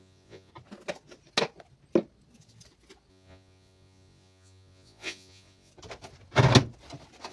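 Household objects being handled: a scatter of light knocks and clicks, a louder thump about six and a half seconds in, then soft rustling.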